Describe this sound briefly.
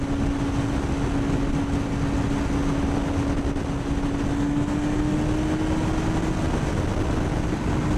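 2005 Yamaha YZF-R6's inline-four engine pulling at a steady freeway cruise.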